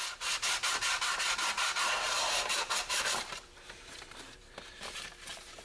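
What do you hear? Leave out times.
400-grit sandpaper rubbed by hand in quick back-and-forth strokes over a metal part to clear corrosion buildup.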